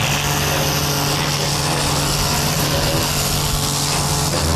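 Pressure washer running steadily: the water jet hissing onto the boat's fibreglass deck over the steady hum of the machine's pump.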